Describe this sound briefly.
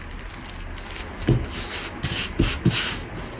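Cloth and plastic wrap rustling as they are pulled off dough.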